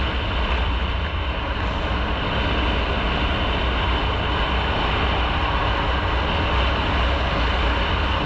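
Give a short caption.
Motorcycle riding along at a steady pace: a continuous, even rumble of the bike and the rushing air, strongest in the low bass, with no changes in speed or pitch.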